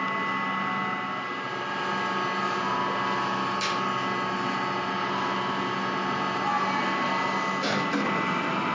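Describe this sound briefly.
Baumkuchen oven machinery running: a steady mechanical whir with a constant high whine, broken by scattered sharp metal clanks and knocks.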